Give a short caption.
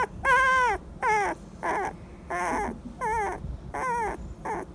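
Fifteen-day-old Labrador Retriever puppy whimpering.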